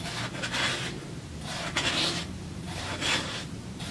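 Kitchen knife slicing straight down through watermelon flesh to the rind, about one stroke a second.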